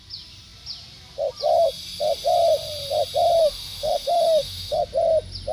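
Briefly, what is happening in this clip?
Spotted doves cooing.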